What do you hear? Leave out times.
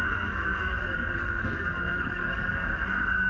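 Rotax Max 125cc two-stroke single-cylinder kart engine running at racing revs, heard onboard.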